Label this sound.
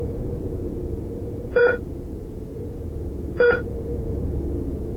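heart monitor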